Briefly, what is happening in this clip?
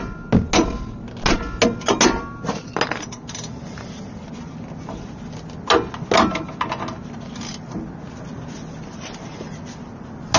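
Sharp metallic knocks and clinks of a ratchet and socket worked against a tight 21 mm brake caliper bracket bolt that will not break loose.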